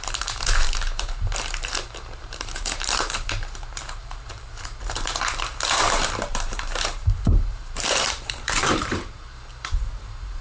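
Cellophane wrapper of a Panini Select cello pack of football cards being torn open and crinkled by hand, in a run of separate crackling bursts.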